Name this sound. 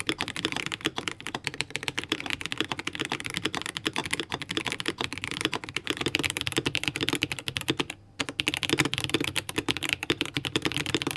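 mechanical keyboard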